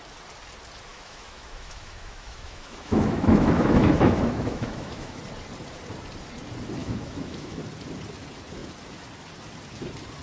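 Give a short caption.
Steady rain falling throughout.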